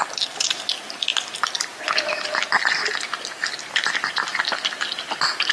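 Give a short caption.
A Chihuahua eating dry kibble from a wooden bowl: faint, rapid crunching and chewing.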